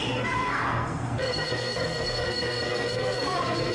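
A voice, then a steady ringing tone of several pitches held at once that starts suddenly about one and a half seconds in.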